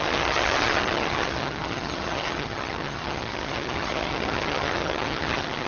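Steady rush of churning water and breaking waves in a rough tidal inlet.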